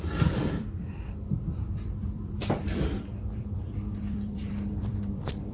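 Kitchen cabinet door knocking shut about half a second in, a second knock near the three-second mark, and a sharp click near the end, over a steady low hum.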